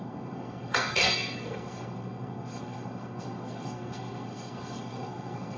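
Metal spoon clinking twice in quick succession against a frying pan about a second in, with a short ring, followed by faint light taps.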